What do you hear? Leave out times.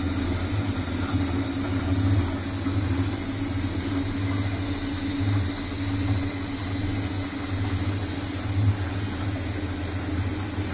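Long cotton wick making machine running, its motor giving a steady low hum with a few faint light ticks.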